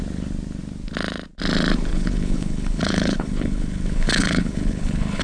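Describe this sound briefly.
Domestic cat purring close up.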